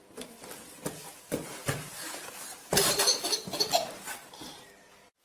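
Cardboard box knocked and rustled by a baby's hands and a cat moving inside it: a run of thumps and scrapes, loudest about three seconds in, cutting off shortly before the end.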